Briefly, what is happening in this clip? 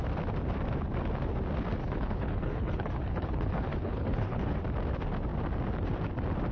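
Steady wind rumble on the microphone of an externally mounted camera, from the propeller wash of a light aircraft taxiing with its engine running.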